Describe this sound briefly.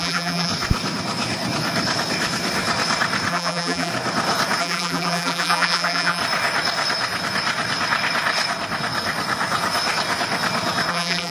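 Passenger train running, heard from on board: a steady rumble and rattle of the wheels on the rails.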